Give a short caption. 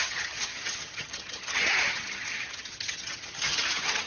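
Crinkling and rustling of the clear plastic cover film on a diamond painting canvas as hands press and smooth it flat: irregular crackles with no steady rhythm.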